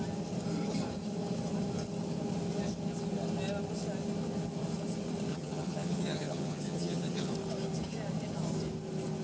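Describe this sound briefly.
Cabin noise of an Airbus A320-232 taxiing on idle power: a steady hum from its IAE V2500 engines.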